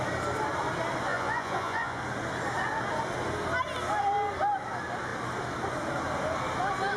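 Steady babble of many children's voices, with scattered high shouts and squeals over the general chatter.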